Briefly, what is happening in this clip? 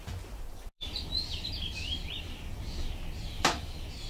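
Small songbirds chirping and twittering in quick, high calls over a steady low rumble.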